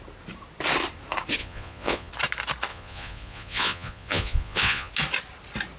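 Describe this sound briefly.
A spade digging into grassy soil and turning it over: a string of short, sharp scrapes and clod impacts at uneven intervals.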